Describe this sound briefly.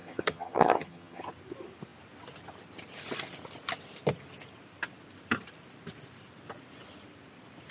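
Wood fire in a metal fire pit crackling.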